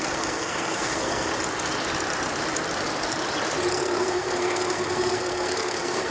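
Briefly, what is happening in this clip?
Electric mountain bike being ridden along a trail.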